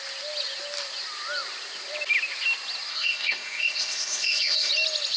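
Mixed chorus of wild birds calling and singing: rapid high twittering and chirps, a run of short repeated high notes in the middle, and soft lower calls repeating throughout.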